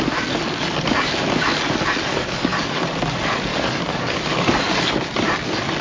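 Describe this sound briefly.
Dog sled running along a snowy trail: a steady scraping hiss of the runners on packed snow, with constant fine rattling and clatter from the sled.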